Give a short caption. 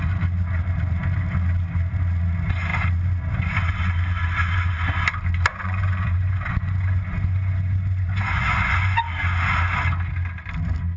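Steady low wind rumble on the microphone and road noise from a bicycle being ridden.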